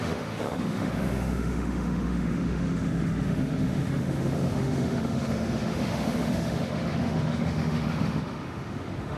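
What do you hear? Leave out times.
Road traffic with cars and heavy trucks running past.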